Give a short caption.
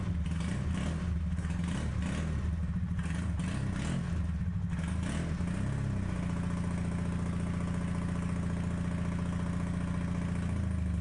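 Honda V65 Sabre's 1100 cc V4 engine running just after its first start, engine speed rising and falling several times. It is not running on all cylinders.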